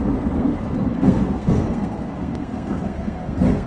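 Hong Kong Tramways double-decker tram No. 173 running along its tracks: a steady low rumble of wheels on rail with a few clacks, and a faint thin whine sliding slowly downward in the second half.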